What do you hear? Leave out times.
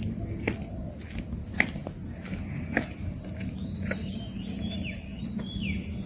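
Insects droning steadily in a high-pitched chorus.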